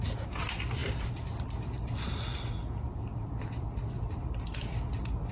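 Fingernails picking and pulling at a plastic safety seal on a skincare product: faint, irregular small clicks and crinkles, with a brief scraping rustle about two and a half seconds in.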